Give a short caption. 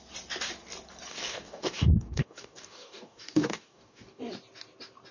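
Crisp crackling and clicking as chopsticks break into a crunchy fried eggplant slice.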